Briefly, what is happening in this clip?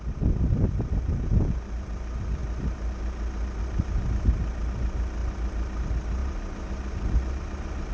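Volkswagen T6 camper van's diesel engine idling while stopped.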